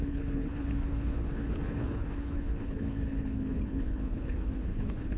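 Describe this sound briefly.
Motorcycle engine running at highway speed, with wind rushing over the microphone.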